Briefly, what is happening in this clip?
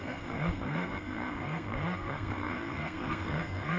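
Dirt bike engine revving hard on a steep uphill trail, the pitch rising and falling again and again as the throttle is worked through the gears.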